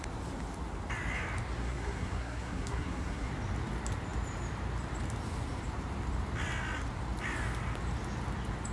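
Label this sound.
bird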